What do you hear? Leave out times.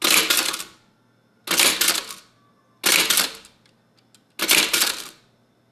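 Toshiba BW-2112 Japanese index typewriter printing characters one at a time.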